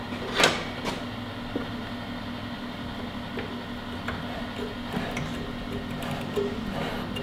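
Photographic enlarger humming faintly and steadily with its lamp on, with two sharp clicks about half a second in and a few faint ticks later as its head is handled and adjusted.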